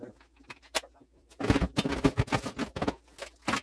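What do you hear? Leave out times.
Irregular rustling of plastic grocery bags with light knocks and clicks of small items being handled and set into a plastic storage tote.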